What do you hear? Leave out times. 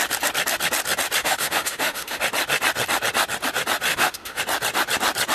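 A knife blade scraping along a green wooden stick in fast repeated strokes. A few light strokes come first.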